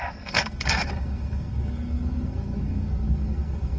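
A paper-wrapped parcel being torn open and rustled, with a few sharp crinkles in the first second. Under it runs a steady low rumble from the road beside the parked car.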